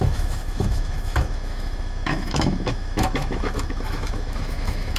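A scattering of clicks and light knocks from a screwdriver and hands working the circuit board of a VEF 202 transistor radio loose in its case, over the first three seconds or so.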